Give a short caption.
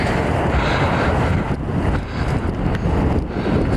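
Riding a mountain bike on a paved trail, heard from a helmet-mounted camera: a steady rush of wind over the microphone with tyre rumble and light rattling from the bike.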